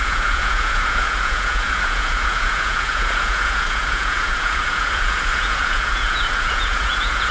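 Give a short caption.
Small woodland stream running over shallow riffles and a little cascade: a steady rush of water, with a low rumble underneath.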